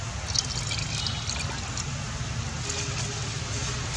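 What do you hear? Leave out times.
Steady low outdoor rumble with faint, scattered rustles and ticks over it.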